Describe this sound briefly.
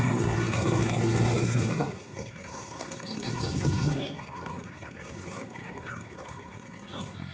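Tata TH86 backhoe loader's diesel engine working under load while loading soil with its front bucket.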